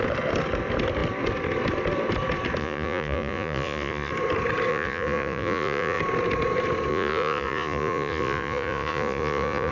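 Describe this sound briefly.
Scratch-built G scale model tram running along garden railway track, heard from on board: its small motor and gears whine steadily over a fast clicking and rattling of wheels on the rails.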